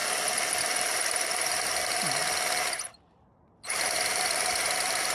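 Milwaukee M18 cordless rotary hammer running steadily as it spins a rusty 3/8-inch wedge bolt in its drilled hole, grinding the expansion cone loose so the bolt can be removed. It stops about two and a half seconds in and starts again a second later.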